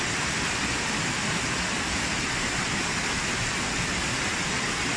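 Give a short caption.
A small waterfall cascading over rocks into a pool: a steady, even rush of falling water.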